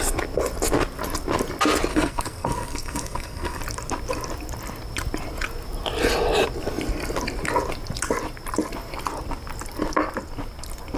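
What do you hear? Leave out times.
Close-miked eating of boiled papaya stems in spicy peanut-chilli sauce: chewing, biting and wet mouth sounds with many small clicks.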